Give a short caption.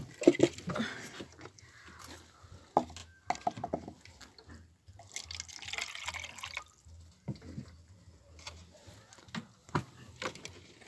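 Water being poured from a plastic bottle into a rabbit's drinking cup, dripping and splashing, among scattered knocks of plastic and wood as the cup and bottle are handled in the hutch.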